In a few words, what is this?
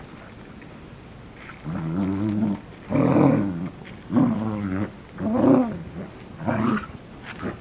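puppy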